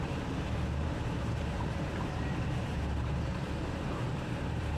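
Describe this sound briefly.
Steady wind and low rumble on the microphone.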